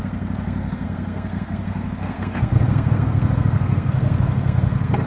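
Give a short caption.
Motorcycle engine idling.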